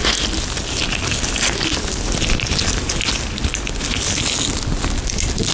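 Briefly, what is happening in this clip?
Hands rubbing and pressing together, with a dense, irregular run of small crackles and clicks.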